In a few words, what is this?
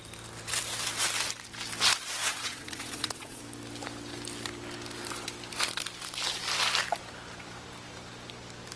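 footsteps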